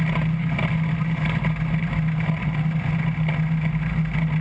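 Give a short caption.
A light aircraft's piston engine and propeller running steadily at a constant pitch, heard from inside the cockpit.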